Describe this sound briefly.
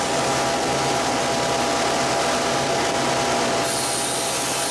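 Diesel locomotive running along the line, heard from on board: a loud, steady engine drone with several held tones over the noise of wheels rolling on the track.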